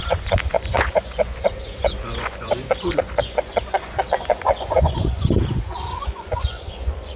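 Chickens clucking: a quick run of short, repeated clucks that is busiest in the middle and thins out near the end.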